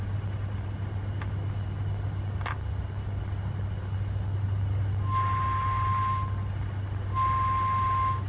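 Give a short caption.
Zenith 7S529 tube radio's speaker sounding a signal generator's steady test tone while the set is aligned on shortwave. The tone comes and goes in short spells as the tuning is adjusted.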